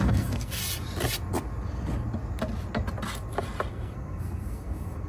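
Wooden stick ramming a tight-fitting potato down a PVC potato-gun barrel: two dull thumps right at the start, then faint, irregular knocks and scrapes as it is pushed down.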